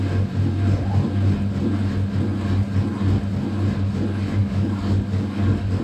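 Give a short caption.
Vintage Candy 133 front-loading washing machine tumbling a load in water: a steady motor hum with the wet laundry sloshing in the drum.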